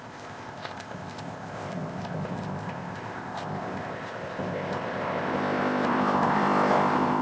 small urban residential road. Surrounded by gardens and houses. Condell road traffic noise in a distance. Garden birds. Car.